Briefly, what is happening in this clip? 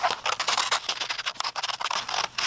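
Scissors cutting through a sheet of paper: a quick, irregular run of crisp snips.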